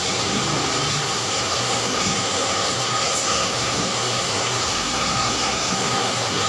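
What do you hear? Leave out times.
Table saw running and ripping plywood sheets, a steady machine hum under the hiss of the blade cutting through the wood.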